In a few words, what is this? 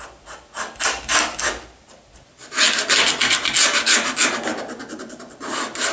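leather tool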